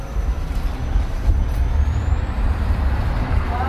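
Ride inside a moving electric shuttle bus: a steady low rumble of the ride and road, with a thin, high electric-drive whine that climbs in pitch about halfway through.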